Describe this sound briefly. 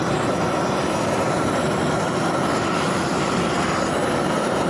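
Grill Blazer Grill Gun propane torch firing a continuous jet of flame onto a steak to sear it: a steady rushing noise of burning gas.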